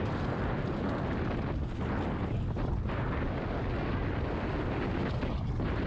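Loud, steady wind buffeting on the microphone of a mountain bike ride recording, a continuous low rumble that surges and dips as the bike moves along the trail.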